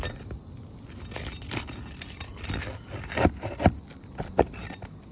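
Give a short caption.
Flat metal pry bar scraping and clicking under asphalt roof shingles as a shingle is worked loose and lifted, in irregular sharp taps and scrapes, a few louder than the rest.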